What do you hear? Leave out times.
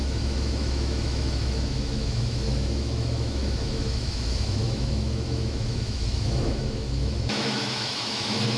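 Turbocharged 331 small-block Ford V8 in a Fox Body Mustang revving in rising and falling sweeps. It is heard first as a deep rumble inside the cabin.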